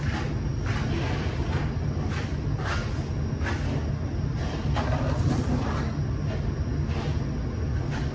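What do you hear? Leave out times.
Steel trowel scraping and smoothing wet cement mortar on a wall in short, irregular strokes, over a steady low droning hum.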